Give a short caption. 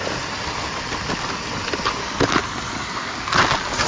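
Damp groundbait and pellet mix being worked through a mesh riddle into a plastic bait bowl: soft rustling and scraping, with a few sharp knocks.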